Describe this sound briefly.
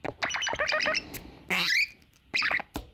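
Budgerigar chatter: a busy run of short warbled chirps and squawks, with a few sharp clicks between them.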